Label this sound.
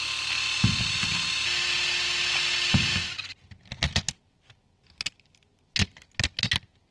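Lego bricks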